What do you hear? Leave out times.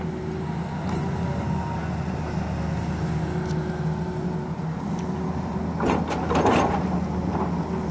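Tata Hitachi tracked excavator's diesel engine running steadily under load while the bucket digs into rocky soil.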